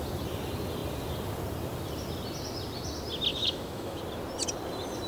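Steady outdoor background ambience with a few faint, short bird chirps about three seconds in.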